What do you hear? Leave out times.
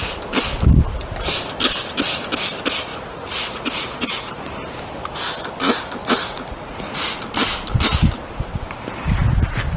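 Trigger spray bottle squirting water, many short sprays in quick runs of two to four with pauses between.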